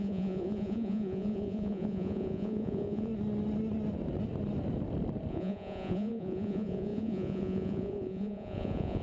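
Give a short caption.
85cc two-stroke motocross bike engine revving hard at racing speed, its pitch climbing and falling with the throttle and dipping briefly a few times on shifts or throttle lifts. Heard from the rider's helmet with wind rumble underneath.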